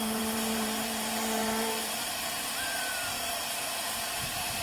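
Small narrow-gauge steam locomotive standing with steam hissing steadily. A steady low tone sounds for about the first two seconds, then stops.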